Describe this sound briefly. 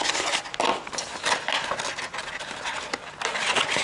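A large, pre-creased sheet of origami paper being folded by hand, rustling and crinkling continuously with many sharp crackles as the creases are pushed and pinched together.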